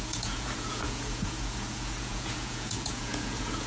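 A few faint, scattered computer clicks, two of them in quick pairs near the start and about three seconds in, over a low steady hum.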